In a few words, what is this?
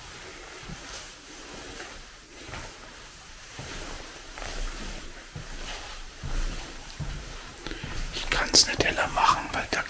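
whispering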